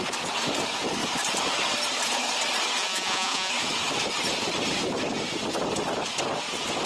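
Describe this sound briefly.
Ride-on miniature railway train running along its narrow-gauge track, with a steady rattle and dense clicking from the passenger cars' wheels on the rails.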